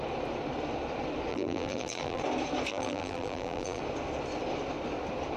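A heavy tow truck runs steadily as its winch pulls an overturned box truck upright. A few sharp knocks and clanks come between about one and two and a half seconds in.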